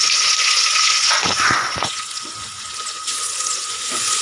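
Sliced onions sizzling in hot oil in an aluminium pressure cooker as they go in, with a few knocks of the spatula against the pan about one and a half seconds in. The sizzle then settles and grows quieter.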